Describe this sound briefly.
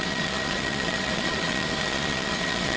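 Steady helicopter engine and rotor noise heard from the filming aircraft, with several steady whining tones over a constant low drone.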